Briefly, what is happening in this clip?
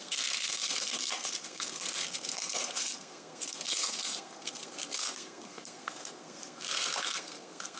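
Kitchen knife slicing raw cabbage into bite-size pieces on a cutting board: irregular crisp crunches and rustles as the blade goes through the leaves, with an occasional sharp tap of the blade on the board.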